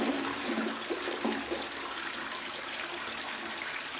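A Roca dual-flush toilet flushing: a steady rush of water swirling down a bowl full of runny bath slime.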